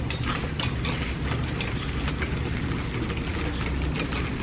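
Wheelchair being pushed over rough, uneven asphalt: light irregular clicks and rattles over a steady low outdoor rumble.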